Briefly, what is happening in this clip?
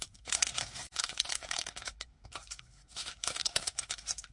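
Hands handling paper packets and plastic packaging, with paper and cellophane rustling and crinkling and small taps as items are set down.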